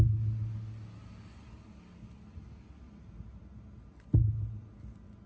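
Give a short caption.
Knocks on a handheld microphone played through the power mixer and its speakers with an 18-inch subwoofer.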